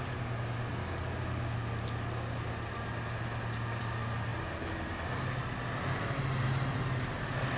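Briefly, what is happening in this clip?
Heavy vehicle engines running.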